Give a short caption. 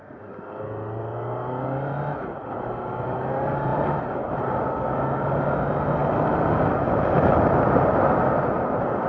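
Kawasaki Z900's inline-four engine running steadily.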